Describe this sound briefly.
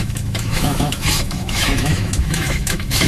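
Car stereo head unit being pushed and shifted in its dash slot: its metal casing rubs, scrapes and clicks irregularly, over a steady low hum.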